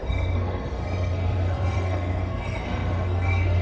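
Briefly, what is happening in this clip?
An NJ Transit commuter train pulls slowly into a terminal track, over a strong, steady low hum of the trains and a steady high-pitched whine.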